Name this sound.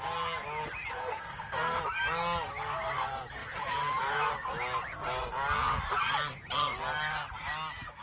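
duck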